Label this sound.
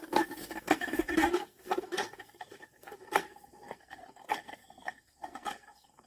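tapping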